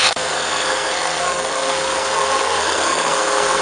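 Steady rushing background noise with a faint steady hum, following a sharp click and an abrupt cut just after the start.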